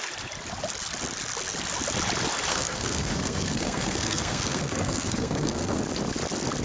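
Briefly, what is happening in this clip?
Wind buffeting the microphone.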